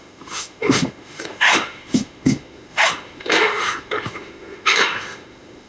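Eraser rubbing pencil lines off drawing paper in about ten short, uneven scrubbing strokes.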